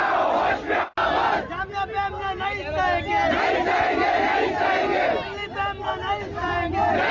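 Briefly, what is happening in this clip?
A crowd of young men shouting protest slogans together in loud, repeated bursts.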